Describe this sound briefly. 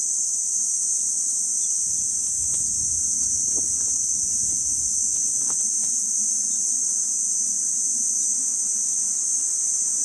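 Steady, high-pitched chorus of insects droning without a break, with a few faint low rumbles now and then underneath.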